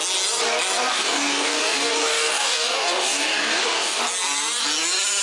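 Several 1/5th-scale RC off-road racing trucks' small two-stroke petrol engines revving and easing off as they race around the track. The overlapping engine notes rise and fall continually.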